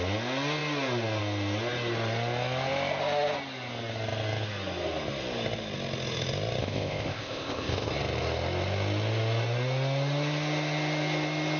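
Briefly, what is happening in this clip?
Two-stroke chainsaw in a small chainsaw mill, ripping a log lengthwise under full load.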